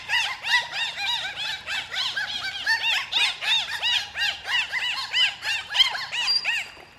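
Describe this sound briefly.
Dolphins whistling.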